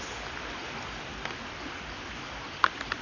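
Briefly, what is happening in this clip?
A steady rushing like running water.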